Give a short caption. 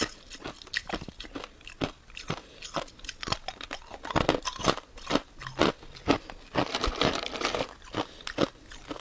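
Hard ice being bitten and chewed.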